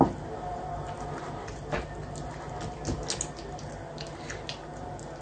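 Silicone pastry brush stirring and beating egg yolk in a small ceramic plate: faint wet squishing with light taps of the brush against the plate, two sharper clicks just after the start. A faint steady hum runs underneath.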